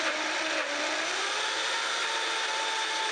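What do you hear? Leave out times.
Vitamix blender running, blending soaked cashews and water into a thick cream.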